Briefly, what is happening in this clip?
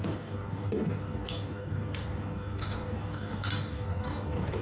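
Eating sounds of grilled meat eaten with the fingers: irregular wet clicks and smacks of chewing and handling the food.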